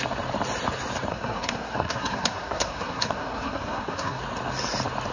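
Self-heating hotpot bubbling: a steady, dense patter of small bubbles popping in the hot broth, with scattered sharper clicks.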